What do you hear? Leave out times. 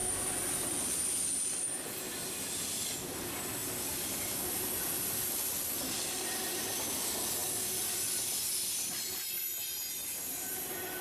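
Double-stack intermodal well cars rolling past on a curve: steel wheels rumbling and clacking over the rail joints, with thin high-pitched wheel squeals that come and go as the cars take the curve.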